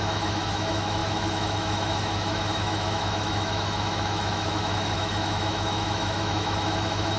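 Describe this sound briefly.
Bendix front-loading washing machine on its final spin at about 1000 rpm with an unbalanced load: a steady motor whine over a low hum and a fast low pulsing from the drum.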